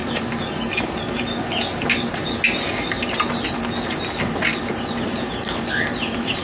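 Baby yellow-bellied marmot suckling milk from a syringe nipple: wet sucking and smacking clicks at an irregular pace, with short high squeaks.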